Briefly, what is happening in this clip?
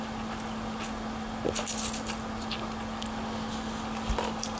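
Close-miked eating: a mouthful of noodles being slurped and chewed, with scattered wet mouth clicks and smacks. Under it runs a steady low electrical hum.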